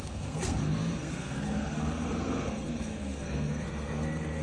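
1989 Chevrolet Caprice police car's 350 V8 idling steadily. A single sharp knock comes just under a second in.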